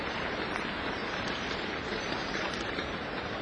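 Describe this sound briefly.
Audience applauding.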